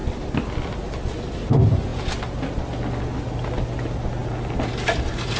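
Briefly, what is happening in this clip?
A mixing bowl set down on the wire rack in a stainless steel sink with a dull thump, among a few light kitchen knocks.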